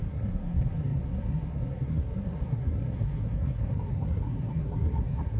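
A truck's engine idling, heard from inside the cab as a steady low rumble. Near the end a short run of faint, quick beeps, about five a second, sounds for just over a second.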